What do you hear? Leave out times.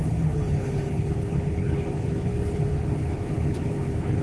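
Diesel engine and hydraulics of heavy car-crushing equipment running steadily under load, with a low rumble and a whine that repeatedly rises and falls in pitch as the machine works.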